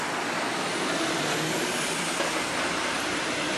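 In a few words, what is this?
traffic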